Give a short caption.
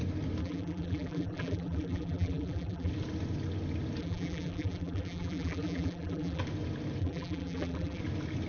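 Chicken skin coated in tapioca starch deep-frying in oil in a stainless steel wok over medium heat: a steady sizzle with scattered pops, as the oil spits around the skin that went in cold from the fridge. A metal ladle stirs the pieces.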